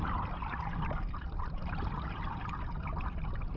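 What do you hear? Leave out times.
Water gurgling and sloshing around a handheld camera as it is dipped in and out of the water.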